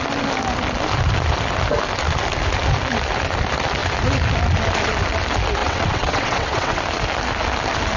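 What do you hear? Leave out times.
Steady rain falling on rocky ground and muddy puddles, with scattered sharper drop clicks.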